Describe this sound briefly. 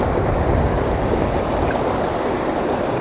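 River water rushing steadily over rocks and through riffles, an even, unbroken noise.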